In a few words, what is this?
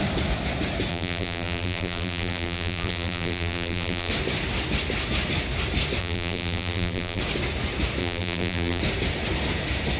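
freight train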